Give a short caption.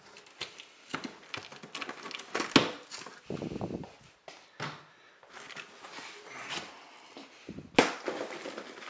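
Cardboard box being opened and handled: taped flaps pulled apart and cardboard rustled, a run of irregular crackles and rustles with a few sharper knocks.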